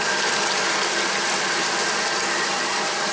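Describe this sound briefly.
A tractor's engine running steadily under load while it drives a Kobashi GAIA rotary ditcher, whose spinning rotor and gearbox churn through the soil cutting a ditch.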